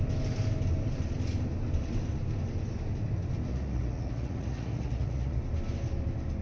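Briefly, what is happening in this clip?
Toei city bus heard from inside the cabin.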